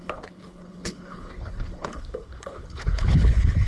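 Wind buffeting the microphone, a low gusty rumble that turns loud about three seconds in, with a few small clicks before it.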